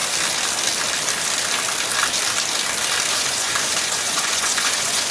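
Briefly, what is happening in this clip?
Heavy rain falling steadily: an even hiss made of many close, fine drop impacts, with no thunder.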